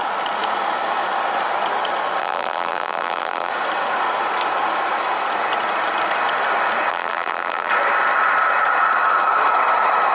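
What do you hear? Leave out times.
Model train rolling along the layout track: a steady running noise of wheels on rail and locomotive motors.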